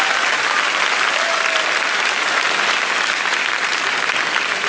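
Spectators in the stands applauding at the end of a badminton rally: many hands clapping at once, steady throughout.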